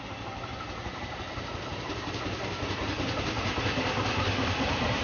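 SEPTA electric multiple-unit commuter train approaching and coming past, growing steadily louder: a steady low electric hum with wheels clattering on the rails as it nears.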